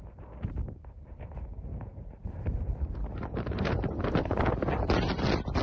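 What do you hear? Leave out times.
Wind buffeting the microphone in uneven gusts.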